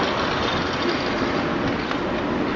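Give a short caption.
City street traffic noise heard from a bicycle riding along the road: a steady rush of cars.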